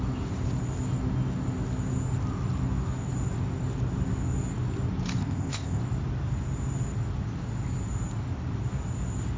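Steady outdoor background rumble, low and even, with a faint high whine pulsing on and off throughout. Two sharp clicks come about halfway through.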